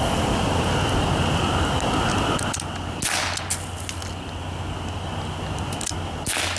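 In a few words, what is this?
BB pistol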